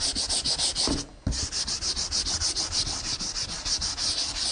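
A palm rubbing soft pastel into the paper, blending the colour bands. It makes a fast back-and-forth swishing, about six or seven strokes a second, with a brief break about a second in.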